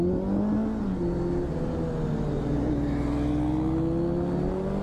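Kawasaki Z900's inline-four engine pulling hard under acceleration, its pitch climbing and dropping sharply twice as it shifts up through the gears, with steady wind rush.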